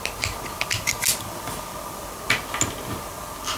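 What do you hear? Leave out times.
Hard plastic K'nex pieces handled and fitted together: scattered light clicks and taps, irregular and quiet.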